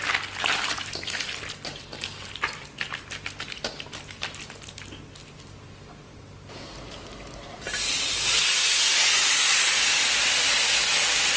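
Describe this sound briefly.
A gloved hand mixing seasoned duck bulgogi meat with onion and green onion in a stainless steel bowl: wet squishing and rustling.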